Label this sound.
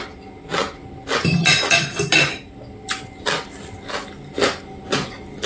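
chewing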